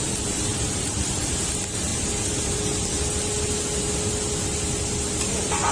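Steady hiss of a stick (arc) welder burning a rod on a steel forklift fork. Near the end, a hammer starts striking the weld with a few ringing metallic blows, chipping off slag.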